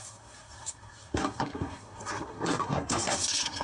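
Irregular clunks, knocks and rustling starting about a second in, as a person climbs onto the seat of a garden tractor that is not running.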